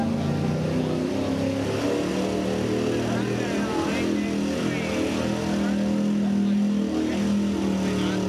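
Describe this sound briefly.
Pickup truck engine running hard in a mud pit, its revs rising and falling over and over as the driver works the throttle to push through the mud.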